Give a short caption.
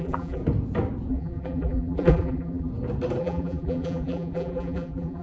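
Hard plastic knocks and clicks as a sous vide precision cooker is lowered into a clear plastic water container and clamped to its rim.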